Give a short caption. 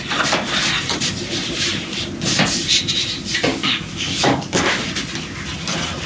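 Sheets of scrapbook paper being handled and slid across a tabletop: a string of soft, brief rustles.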